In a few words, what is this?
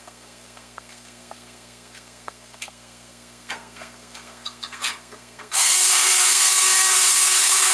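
electric screwdriver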